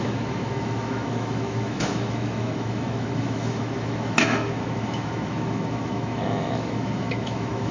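Steady low hum of room ventilation, with a few sharp metal clinks as stainless-steel chafing-dish lids are lifted and set down; the loudest clink, about four and a half seconds in, rings briefly.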